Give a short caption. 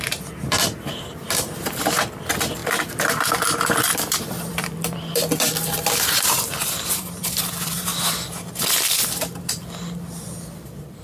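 Scattered clicks, taps and light rattles of small metal parts being handled on an old hand-cranked sewing machine and its wooden base.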